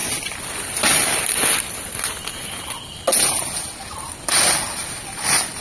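Footsteps crunching through dry bamboo leaf litter, one crackling step about every second.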